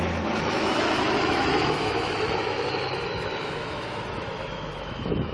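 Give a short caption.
Caterpillar 3406B inline-six turbo diesel of a 1991 Peterbilt 379 semi truck running and revving, its pitch rising and falling in steps several times.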